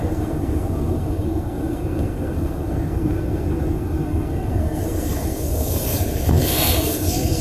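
Steady low rumble inside the cabin of a 2020 Chrysler Pacifica minivan idling, with one short knock near the end.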